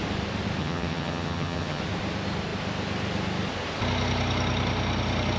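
Narrowboat engine running steadily at low revs. About two-thirds of the way through its note steps up a little and gets slightly louder.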